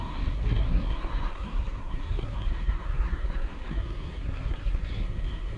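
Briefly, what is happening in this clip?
Wind rushing over the microphone of a camera on a moving bicycle: a steady low rumble with no distinct events.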